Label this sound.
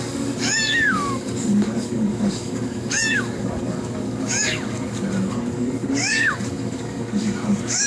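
kitten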